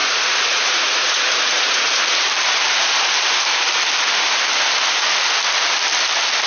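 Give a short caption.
Heavy thunderstorm rain pouring steadily on pavement and lawn: an even hiss with scattered sharper ticks of drops striking.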